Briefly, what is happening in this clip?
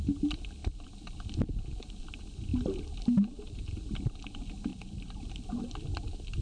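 Underwater sound on a coral reef heard through a camera housing: a low, uneven rumbling and gurgling of moving water, with many scattered sharp clicks.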